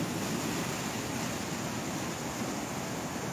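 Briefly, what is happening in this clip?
Muddy floodwater rushing across a road as a steady, loud roar of water.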